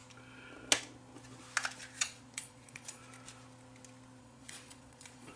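Light clicks and taps of a small screwdriver and fingers against a plastic night-light case as its tiny screws are worked at: scattered ticks, the sharpest about a second in, over a faint steady hum.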